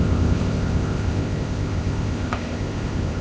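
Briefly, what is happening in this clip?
Tractor-drawn Teagle bale processor shredding a straw bale and blowing the straw out of its side chute: the engine and the machine's rotor and fan run steadily, with a thin steady whine above the low engine noise.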